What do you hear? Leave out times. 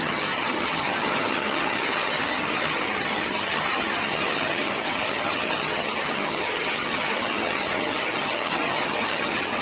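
Toroidal coil winding machine running steadily, its shuttle ring carrying copper wire around through the taped core: an even whirring hiss with a faint steady hum underneath.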